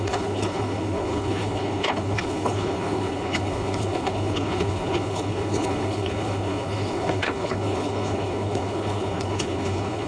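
Mini carving chisel cutting into a small wood block: scattered light clicks and ticks as the blade bites and chips come away, with two sharper clicks about one and a half and seven seconds in. A steady low hum sits underneath.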